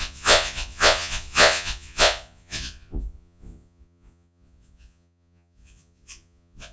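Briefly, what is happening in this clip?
Crosman 1322 multi-pump air pistol being pumped up.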